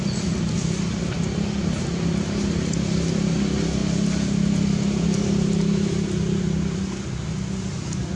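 A steady low engine hum, like a motor vehicle running, that grows louder in the middle and eases off a little near the end.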